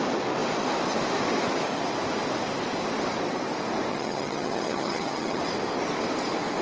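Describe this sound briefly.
Heavy ocean surf surging and churning among layered limestone rock stacks.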